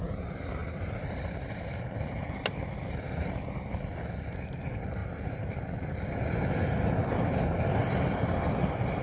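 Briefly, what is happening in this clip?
A vehicle driving.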